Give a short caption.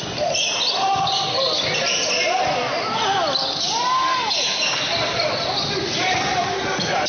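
Live basketball game on a hardwood gym floor: the ball bouncing, shoes squeaking in short bursts, and players' and onlookers' voices, all echoing in a large hall.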